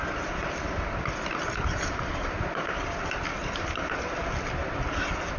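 A spoon stirring a thick paste in a small bowl, with soft scraping and irregular light clinks of the spoon against the bowl, the sharpest about two and a half seconds in.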